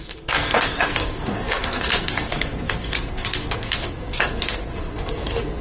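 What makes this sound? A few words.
paper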